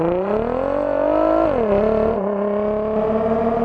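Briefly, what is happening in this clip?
Nissan GT-R's twin-turbo V6 with an aftermarket Fi Exhaust accelerating hard.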